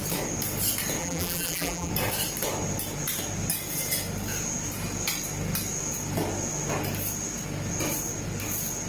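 Metal spatulas scraping and tapping on a stainless-steel ice-cream cold plate, chopping and spreading the freezing cream mixture: a run of short, irregular scrapes and clacks over a steady low hum.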